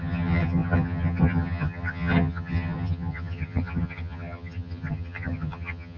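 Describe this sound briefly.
Kayak being paddled: paddle strokes splashing and dripping water, with low thumps and knocks heard through the bow-mounted camera.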